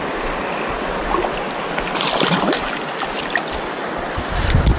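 Creek water flowing steadily over rocks, with a few faint clicks midway and a sharp thump near the end.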